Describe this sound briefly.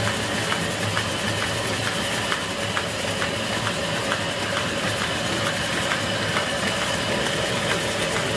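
Motor-driven stone flour mill running steadily while grinding grain into flour, a constant machine drone with a fast, regular ticking over it.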